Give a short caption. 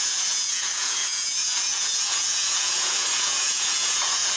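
Corded electric angle grinder grinding on the steel frame of a crawler carrier, a loud steady high-pitched grinding.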